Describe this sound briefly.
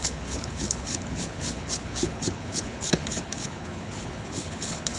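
A small stiff brush scrubbing dirt off an electric fan motor's stator windings and core in quick, repeated strokes.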